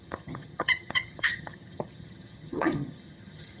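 A dachshund mouthing and tugging at a squeaker-fitted plush duck toy: scattered small clicks and a few short squeaks in the first half, and one brief squeak near the end.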